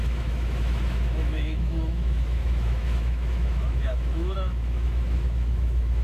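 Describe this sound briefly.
Inside a truck cab on a wet motorway: the diesel engine pulling in fifth gear with a steady low drone, over a constant hiss of tyres and rain spray on the flooded road.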